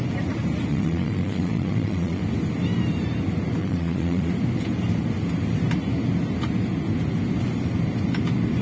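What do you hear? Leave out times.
Steady cabin noise inside an Airbus A320-214 on descent: an even, low rumble of its CFM56 engines and the airflow over the fuselage, heard from a window seat over the wing.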